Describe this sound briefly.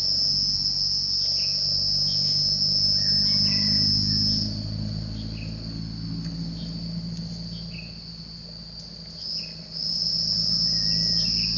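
Steady high-pitched buzzing of an insect chorus in a pine wood.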